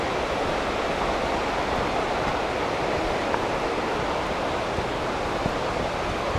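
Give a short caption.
Steady, even rushing of a creek's flowing water.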